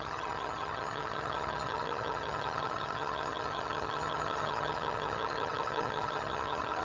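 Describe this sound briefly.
Truck engine idling, a steady mechanical hum with several held tones, heard from inside the cab.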